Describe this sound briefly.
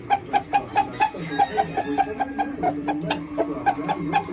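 Gamefowl roosters crowing over a steady din of clucking chickens.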